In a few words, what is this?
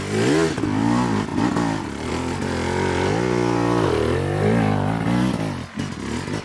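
dirt bike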